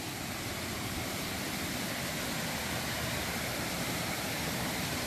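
Small waterfall cascading over rocks into a pool, a steady rush of water that grows slightly louder toward the end.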